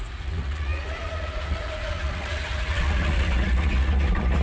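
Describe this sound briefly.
Chairlift haul rope running through a tower's sheave wheels as the chair passes the tower.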